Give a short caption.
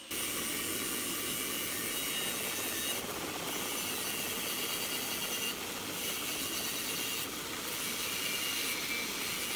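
Bench drill press running with a Forstner bit boring into wood: a steady motor drone with the shaving noise of the bit cutting.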